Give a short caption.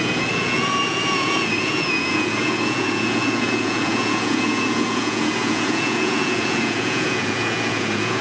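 SANY motor grader's diesel engine running steadily under load while it levels soil, with a high whine that drifts up and down in pitch.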